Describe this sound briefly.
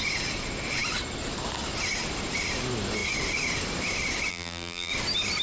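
Outdoor ambience of small birds chirping on and off.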